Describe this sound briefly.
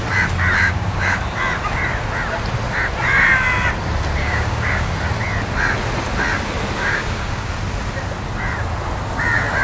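Birds calling again and again: many short calls.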